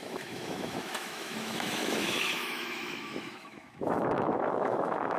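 Maruti Suzuki Vitara Brezza SUV driving through loose desert sand, its engine and tyres running steadily. About three and a half seconds in, a louder rushing noise sets in as the wheels spin and throw sand, the car bogging down in the sand.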